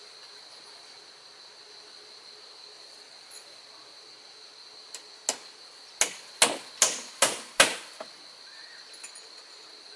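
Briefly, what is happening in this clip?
Hammer strikes on wood in quick runs of three to five blows, with single knocks in between. A steady high insect drone runs underneath.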